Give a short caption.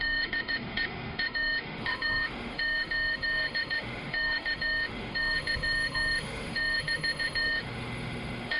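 Morse code (CW) heard through a radio receiver: a high beeping tone keyed on and off in runs of short and long beeps, with a few brief pauses, over steady receiver hiss and a faint steady whistle.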